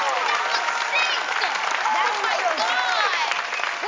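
Applause with excited children's high-pitched voices calling and cheering over it.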